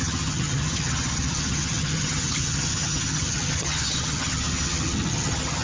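A motor running steadily: an even low hum under a constant hiss, with a few faint ticks.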